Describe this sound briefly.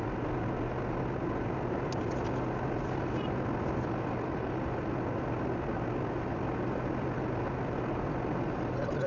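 Steady road noise heard from inside a car cruising at about 88 km/h: tyre rumble on the expressway with a constant low engine hum.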